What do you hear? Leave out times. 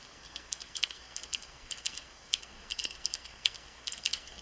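Computer keyboard being typed on in short runs of keystrokes separated by brief pauses.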